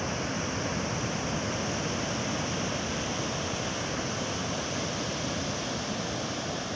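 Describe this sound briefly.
Steady rush of rough surf breaking on a beach, the sea churned up ahead of a cyclone.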